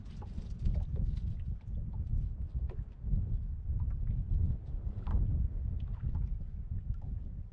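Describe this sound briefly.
Wind buffeting the microphone on a small skiff, with water lapping against the hull and scattered light knocks.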